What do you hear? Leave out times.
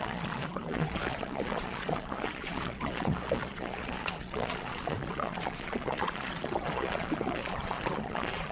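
Kayak paddle blades dipping and pulling through seawater in irregular strokes, with splashes and water washing along the hull. A faint steady low hum runs underneath.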